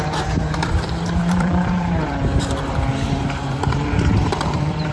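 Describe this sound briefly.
Skateboard wheels rolling and carving on a concrete bowl: a low rumble with scattered clicks and knocks from the board.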